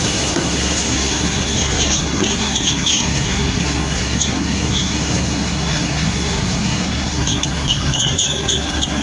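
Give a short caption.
Sany SY55C mini excavator's four-cylinder Isuzu 4JG1 diesel engine running at a steady speed, with intermittent high-pitched squeaks and a few sharp knocks along the way.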